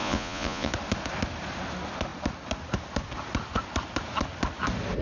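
Boxing gloves smacking focus mitts in rapid combinations: sharp slaps, several a second, in flurries. Behind them is a steady wash of waves breaking on the shore.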